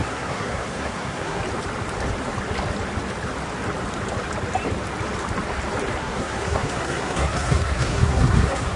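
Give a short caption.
Steady rushing outdoor background noise.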